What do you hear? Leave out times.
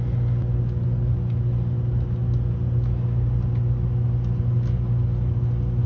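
Steady low hum of a running HVAC air handler. Scattered light clicks and rustles come from electrical tape being pulled and pressed onto a power cord.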